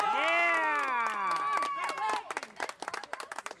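Spectators cheering a player's introduction: several voices in long shouts falling in pitch for about two and a half seconds, then clapping.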